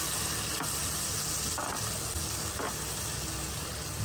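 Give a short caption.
Chopped onion frying in hot oil in a non-stick kadai: a steady sizzle.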